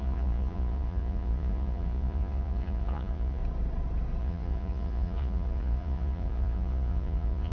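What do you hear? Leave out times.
Steady low rumble of a car heard from inside the cabin, with a faint steady hum above it.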